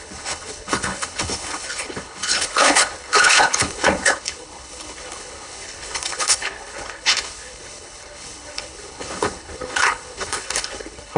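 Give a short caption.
Unboxing handling noises: a cardboard box rustled and opened, and plastic comb attachments and other small parts set down on a wooden table, giving irregular knocks, clicks and rustles.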